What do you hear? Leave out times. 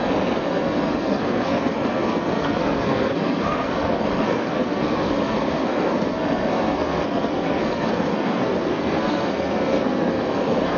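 Freight train of tank cars rolling past close by: steady noise of steel wheels running on the rails.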